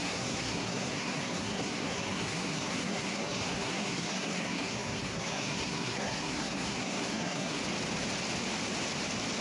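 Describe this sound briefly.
Steady heavy rain drumming on a corrugated tin porch roof, a dense unbroken hiss and patter.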